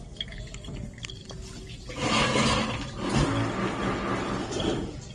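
Liquid trickling and dripping from a pour-over coffee dripper into its glass server. About two seconds in, a louder rushing sound with a low hum sets in and runs on.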